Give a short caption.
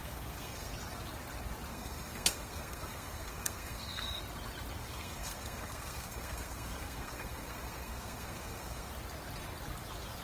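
Steady low rushing outdoor noise, with three short high falling chirps from a bird and a few faint clicks.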